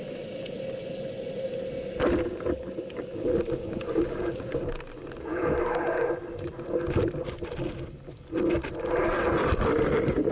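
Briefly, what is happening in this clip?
Underwater sound muffled through an action camera's waterproof housing: a steady hiss with a held hum.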